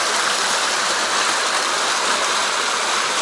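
Fast-flowing stream rushing over rocks in a small white-water cascade: a steady, even rush of water.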